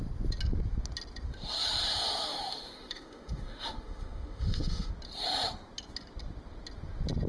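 Forceful Sanchin kata breathing: a long breath about two seconds in and a shorter one after five seconds. Low gusts of wind buffet the microphone throughout.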